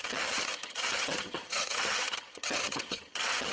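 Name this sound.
fireworks cake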